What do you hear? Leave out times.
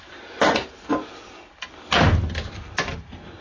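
Sheet-metal furnace access doors being handled and fitted back on the cabinet.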